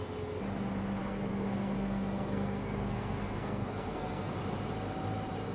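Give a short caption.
John Deere tractor's diesel engine running, heard from inside the cab.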